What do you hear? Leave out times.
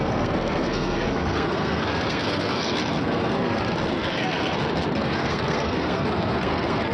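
Steady, loud wind rush over the microphone and road noise from a truck cab moving at highway speed.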